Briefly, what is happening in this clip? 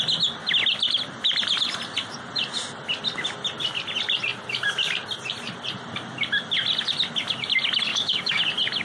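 Young grey francolin (teetar) chicks cheeping continuously in rapid, high chirps, with a few sharp clicks mixed in.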